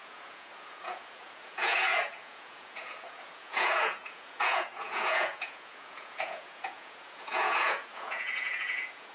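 A hand file rasping across the cutters of a chainsaw chain as it is sharpened: about five separate strokes at uneven intervals, with faint clicks between them.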